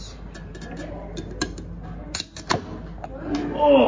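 Aluminium Coca-Cola can being opened: a few sharp clicks of the pull tab, with the crack of the tab breaking the seal a little over two seconds in. A voice comes in near the end.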